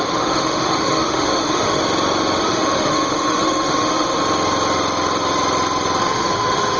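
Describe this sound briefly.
Riding lawn mower engine running under way, its pitch rising and falling. The drive gears are misaligned, by the owner's account.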